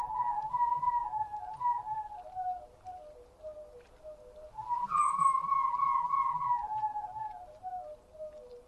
Žirgų g., Utena, Lithuania - Vind and crow
Vind and crow
19 November 2018